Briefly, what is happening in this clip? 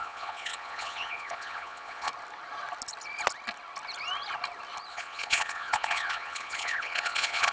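Fast-forwarded recording of workshop tidying: dense, rapid high-pitched chirps and squeaks with quick clicks and clatter of metal parts, thin and without any low end.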